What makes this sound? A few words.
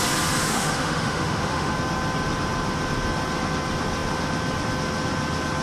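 train air brake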